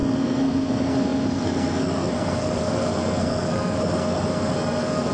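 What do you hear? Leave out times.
Caterpillar 3126 inline-six diesel engine of a military surplus generator set running at a steady governed speed, loud and even, with a steady hum over it throughout.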